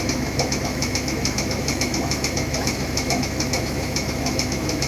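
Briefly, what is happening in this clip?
Aquarium pump running: a steady mechanical hum with a fast, even rattle.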